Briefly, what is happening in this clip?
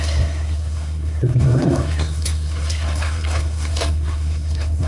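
Hand mixing flour and water into dough in a glass bowl: soft crumbly rustling and squishing.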